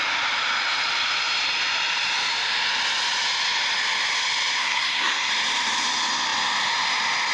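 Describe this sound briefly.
Eurofighter Typhoon's twin Eurojet EJ200 turbofans running at taxi power as the jet taxis close past.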